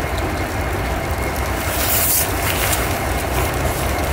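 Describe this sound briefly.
Distant Norfolk Southern diesel locomotives rumbling low and steady as they approach.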